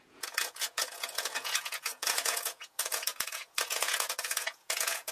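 Glass and plastic make-up bottles and jars clinking and clattering as they are set back one after another into a clear acrylic storage box, a quick run of small knocks and clicks.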